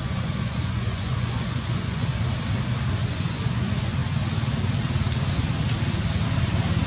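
Steady high-pitched chorus of forest insects (crickets or cicadas), with a low hum underneath that grows a little louder near the end.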